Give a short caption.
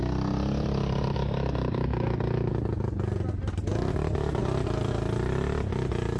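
A motor vehicle's engine running steadily under way, with scattered knocks and rattles, heard from the open back of the vehicle.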